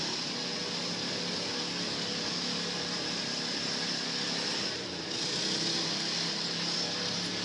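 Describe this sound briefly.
Steady outdoor background hum and hiss with a faint mechanical drone.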